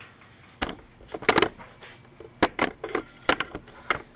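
Handling noise at a metal fluorescent light fixture: about a dozen sharp, irregular clicks and clanks starting about half a second in, as tools, wires and the fixture are handled.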